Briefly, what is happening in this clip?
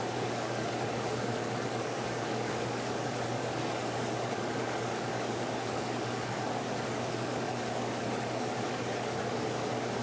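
Mini rice mill's husking machine running steadily: an even mechanical rush with a constant low hum underneath.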